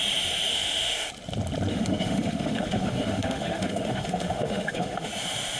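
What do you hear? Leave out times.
Scuba diver breathing through a regulator underwater: a short hiss of inhalation.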